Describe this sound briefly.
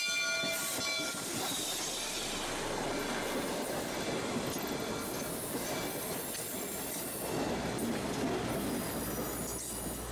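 Steam locomotive and train passing close by, a dense running and rail noise.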